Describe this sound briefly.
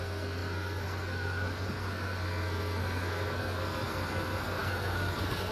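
Heavy truck's diesel engine running steadily with a low drone, growing gradually louder.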